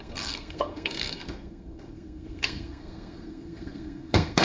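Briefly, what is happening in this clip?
Irregular metal clinks and clatter of a hand ratchet and small steel parts as the speed sensor is taken out of a 700R4 transmission's extension housing.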